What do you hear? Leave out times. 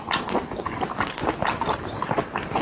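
A person chewing and biting king crab leg meat, a steady run of small mouth clicks.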